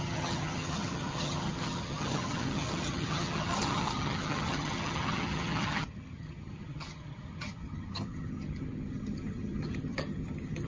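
Truck engine running close by with a steady low hum. About six seconds in, it drops abruptly to a quieter steady hum, over which come scattered short clicks and knocks of metal as the curtain-side trailer's tensioning pole and curtain are handled.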